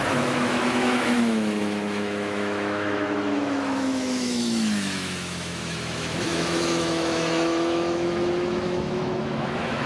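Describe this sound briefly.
Track-day cars driving past one after another through a banked corner, engines revving up and down.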